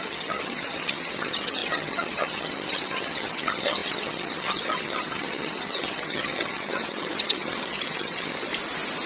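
Steady rain falling, an even hiss with scattered light drop ticks.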